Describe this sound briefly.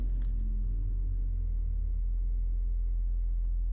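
New Holland grape harvester running steadily, heard from inside the cab.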